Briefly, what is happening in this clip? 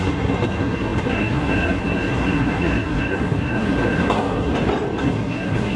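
Freight cars being shoved back slowly along the track: a steady rumble and clatter of steel wheels over the rails, with a thin, steady high whine running through it.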